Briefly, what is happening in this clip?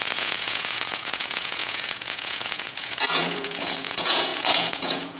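Amaranth seeds popping in a dry kadhai with a steady fine crackle as they puff; the crackling shows they are still roasting, and they are ready when it stops.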